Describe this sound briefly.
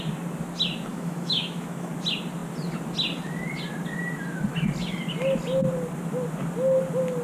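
A small songbird calls repeatedly in the background.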